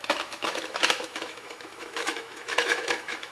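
Hands rummaging among small hard objects for a cotton swab: irregular light clicks and rattles.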